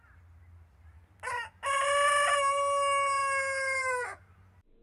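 A rooster crows once: a short opening note about one and a half seconds in, then one long held note of about two and a half seconds that drops a little at the end.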